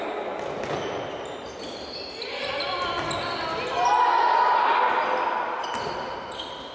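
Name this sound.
ball bouncing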